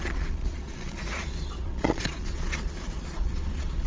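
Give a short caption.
Someone eating pizza.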